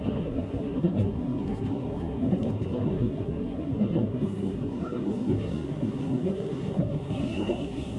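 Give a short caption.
Running noise of a JR Kyushu 787-series electric express train, heard from inside a passenger car: a steady rumble of the wheels on the rails at speed.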